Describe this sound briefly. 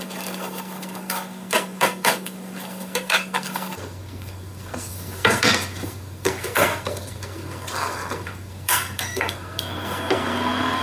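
Scattered clinks and taps of sliced hot dog pieces and fingers on a stainless steel frying pan and a wooden cutting board, coming in irregular clusters.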